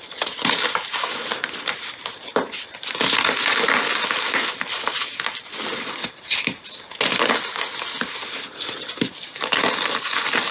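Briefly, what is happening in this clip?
Gym chalk blocks coated in colored powder and glitter being crushed and crumbled by hand in a heap of loose chalk powder. A few sharp snaps come first.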